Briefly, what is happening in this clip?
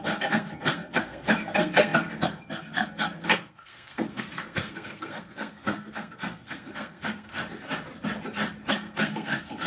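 Drawknife shaving a wooden axe-handle blank: a rapid run of short scraping cuts with a few brief pauses, and a couple of sharper clicks as the blade bites.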